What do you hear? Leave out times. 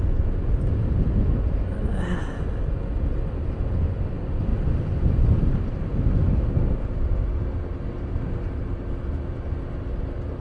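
150cc scooter riding down the road, with wind rumble on the microphone over the faint engine note.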